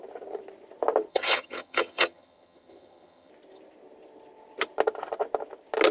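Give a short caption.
Steel parts of a bearing separator and puller kit clinking and knocking as they are handled and fitted around a moped crankshaft to pull its bearings. The sound is a scatter of short metallic clicks and taps.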